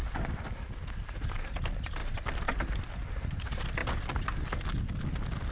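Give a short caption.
Mountain bike descending a rough downhill trail at speed: wind buffeting the microphone, with the tyres crunching over loose stones and dirt and the bike rattling in frequent small knocks.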